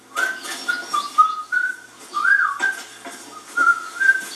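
A person whistling a short tune, a string of clear held notes stepping up and down in pitch, heard through a television's speaker.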